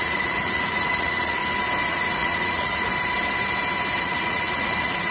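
Inside a military helicopter's cabin with the side door open in flight: steady loud rush of rotor and engine noise with a steady high whine over it.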